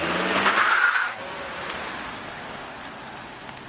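SUV pulling away: its engine rises in pitch as it accelerates for about a second, then the sound drops and fades as the car drives off.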